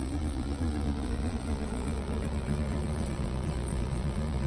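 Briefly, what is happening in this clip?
An M3A1 Stuart light tank's Continental W670-9A seven-cylinder radial engine idling steadily and loudly.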